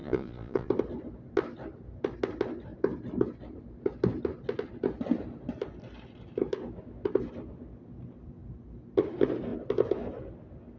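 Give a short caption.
Fireworks going off at a distance.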